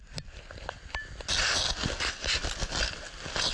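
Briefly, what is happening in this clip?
Surf washing onto a sandy beach.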